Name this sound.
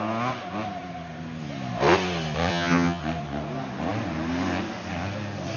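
motocross bike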